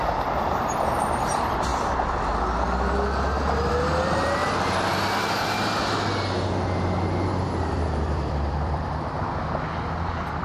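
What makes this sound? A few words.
jet engine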